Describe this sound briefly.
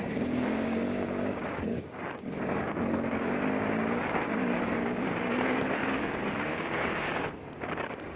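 KTM 250 XC-W two-stroke enduro motorcycle ridden hard.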